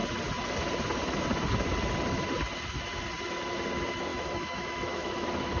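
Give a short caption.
UH-60 Black Hawk helicopter in flight, heard from inside the cabin by the open floor hatch. Its twin turboshaft engines and rotors make a steady, loud noise with a constant high whine running through it.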